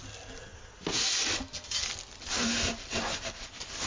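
Three or four short bursts of rustling and rubbing, the loudest about a second in, as things are handled among feed sacks and a plastic feed bucket.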